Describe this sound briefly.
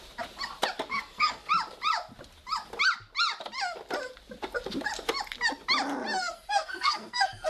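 Three-week-old Weimaraner puppies play-fighting, giving many short high-pitched squeals and yelps in quick runs, with some low puppy growling.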